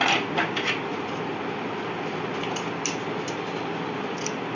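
Paper and cardboard being handled: soft crinkling clicks early on, then a few short snips of scissors cutting paper around the middle and near the end, over a steady low background hum.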